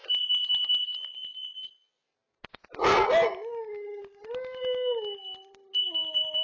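A carbon monoxide alarm sounds a steady high-pitched tone, signalling carbon monoxide in the house. About two and a half seconds in, a large mastiff-type dog starts howling over it in long, wavering howls.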